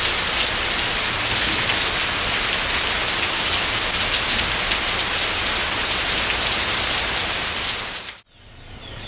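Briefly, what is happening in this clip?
Steady tropical downpour, heavy rain falling on lawns, paths and palms.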